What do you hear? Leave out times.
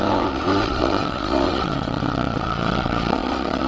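Husqvarna FC450's single-cylinder four-stroke engine on the move along a trail, its revs rising and falling constantly with throttle and gear changes.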